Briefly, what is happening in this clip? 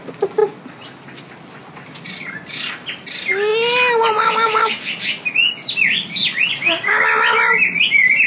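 Caged songbirds calling and singing.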